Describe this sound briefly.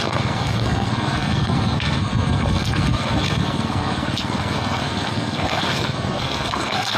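Shallow river water running over stones.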